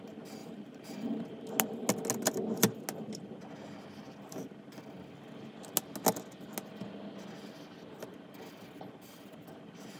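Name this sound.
marker cap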